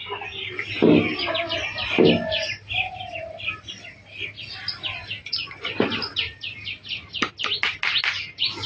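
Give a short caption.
Small birds chirping rapidly and continuously.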